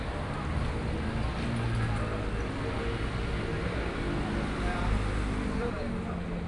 Nanjing E. Rd., Taipei City - Walking on the road
Walking on the road, Traffic Sound, Noon break